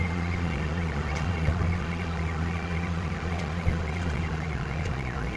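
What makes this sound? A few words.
heavy machinery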